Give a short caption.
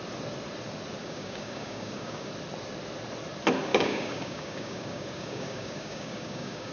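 A metal food scoop clinking and knocking against a stainless steel mixing bowl now and then while a dense dough is scooped out.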